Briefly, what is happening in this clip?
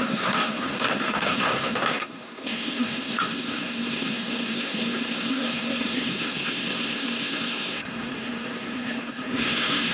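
Food frying in oil in a nonstick frying pan: a steady sizzle.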